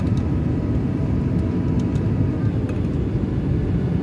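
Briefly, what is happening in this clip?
Steady low rumble of jet engines and airflow inside the cabin of a Boeing 737 airliner in flight.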